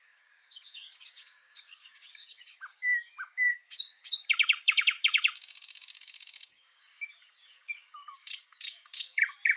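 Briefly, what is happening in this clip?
Small birds chirping, with quick runs of short high notes, each run ending in a harsh rasping burst.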